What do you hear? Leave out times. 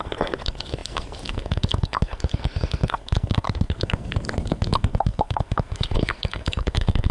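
ASMR mouth sounds mixed with tapping: a dense, rapid run of clicks and smacks that goes on throughout.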